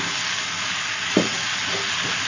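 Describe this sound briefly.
Green beans, potatoes and tomatoes sizzling in oil in a metal pan while a metal spoon stirs them, with a few sharp clicks of the spoon against the pan.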